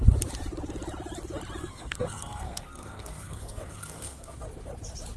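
Guinea pigs scuffling and rustling in their pen, with scattered small clicks. A soft thump comes near the start, followed by a low, rapidly pulsing call lasting about a second and a half.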